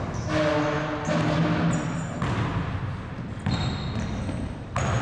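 Basketball bouncing on a hardwood gym floor: a few separate sharp bounces, ringing in the large hall.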